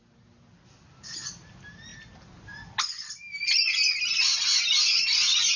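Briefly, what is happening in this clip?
Rainbow lorikeets.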